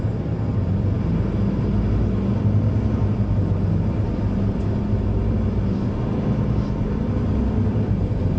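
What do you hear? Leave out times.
Mercedes-Benz Citaro C2 Ü Hybrid city bus engine running with a steady low hum.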